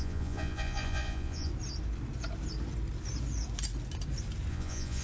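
A vehicle horn toots once, briefly, about half a second in, over a steady low rumble of street traffic.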